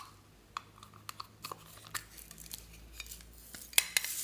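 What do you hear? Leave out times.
Close handling sounds of small plastic items, a plastic toy egg and lip balm tubes: scattered sharp clicks and taps with short rustles in between, irregular.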